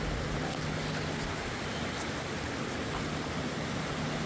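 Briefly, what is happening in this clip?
Steady rush of a river flowing over rocks, with a few light clicks.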